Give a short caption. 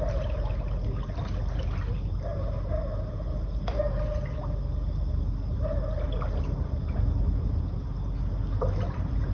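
Swimming-pool water lapping and dripping around a swimmer.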